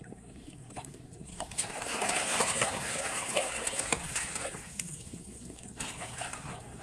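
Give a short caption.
Water sloshing and splashing in several bursts as a person wades through shallow, reedy water.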